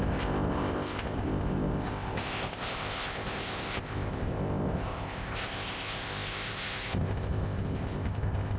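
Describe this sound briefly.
Freefall wind rushing over the camera's microphone during a skydive.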